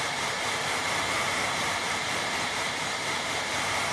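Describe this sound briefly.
Hair dryer blowing steadily over a watercolour painting, drying the wet paint.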